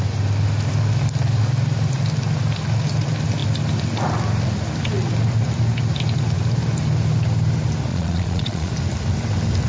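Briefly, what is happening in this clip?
Cabbage pakoras in besan batter sizzling and crackling steadily as they deep-fry in hot oil in a clay pot.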